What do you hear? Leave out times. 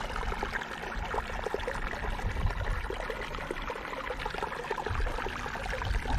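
Irrigation water from a flooded rice paddy running and splashing steadily over a stone lip into the drainage ditch.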